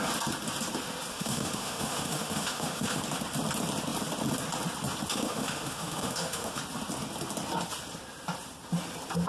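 Thick wet concrete mix plopping out of a tipped plastic bucket into a countertop mold, as irregular soft plops and knocks several times a second. A few louder knocks come near the end.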